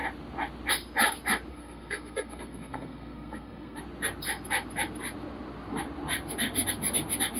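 Felt-tip marker scratching on paper in quick short strokes, about three or four a second, as an area is coloured in. The strokes come in two runs with a quieter gap in the middle.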